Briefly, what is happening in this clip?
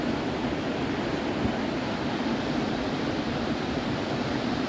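The Mandakini river in flood after heavy rain, its muddy torrent rushing steadily over boulders.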